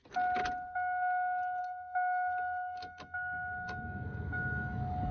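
Chevy Silverado's dash warning chime sounding as a steady tone that restrikes about every second, with a few sharp clicks. From about halfway, the cab's heater blower fan starts up with a low rush that grows stronger.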